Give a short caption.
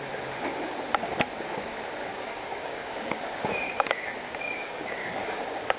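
Rainforest ambience: a steady rushing hiss with short high chirping calls, and a few sharp snaps or clicks as hikers scramble up a steep, overgrown slope.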